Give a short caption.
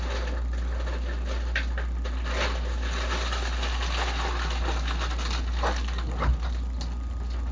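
Kitchen refrigerator door being opened and shut, with rustling and a few knocks, over a steady low hum.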